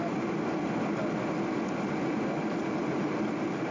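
Steady cabin noise inside a Boeing 747-400 in flight: an even drone of engines and air rushing past the fuselage, unchanging throughout.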